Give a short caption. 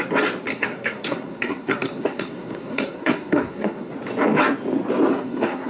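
A paintbrush stirring thick homemade flour-and-salt paint in a plastic bowl.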